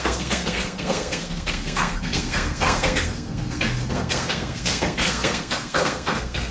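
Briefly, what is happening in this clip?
A dog moving about and searching on foam floor mats.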